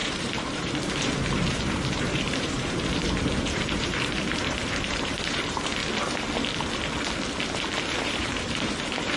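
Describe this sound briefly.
Steady rain falling, with many individual drops ticking.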